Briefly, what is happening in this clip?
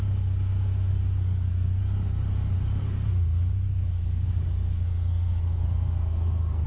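Honda Talon side-by-side's parallel-twin engine driving the vehicle, heard from inside the cab.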